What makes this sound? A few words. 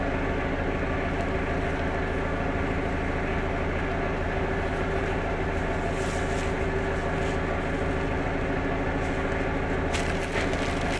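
sacks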